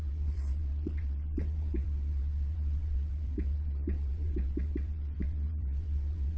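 Nine short, soft taps on a smartphone's on-screen numeric keypad, one for each digit of a phone number being typed, in two quick runs of four and five. They sit over a steady low hum.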